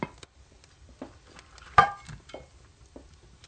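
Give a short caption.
Kitchen work sounds: scattered clinks, taps and knocks of dishes and utensils being handled.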